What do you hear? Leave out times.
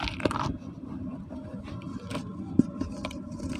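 Hands crumbling clumps of slightly damp cement and rubbing and scooping the gritty powder, a dry scraping and crunching made of many small crackles.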